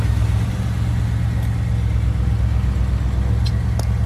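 1971 Chevy Blazer's engine idling, a steady low rumble heard from inside the cab, with a couple of light clicks near the end.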